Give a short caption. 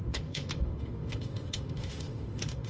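Plastic clicks and snaps of a Transformers Starscream action figure's wings and parts being folded and locked into jet mode: a scattering of short, sharp clicks.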